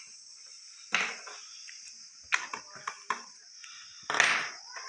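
Small plastic clicks and knocks from a cheap toy car's plastic body being handled while batteries are fitted into it: a few sharp taps, then a longer scraping knock about four seconds in, the loudest of them.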